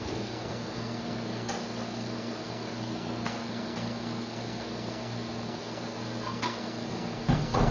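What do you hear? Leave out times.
Sharp metal clanks and knocks of a stainless-steel guitar cutter (wire chocolate cutter) being worked and handled, about a dozen separate strikes.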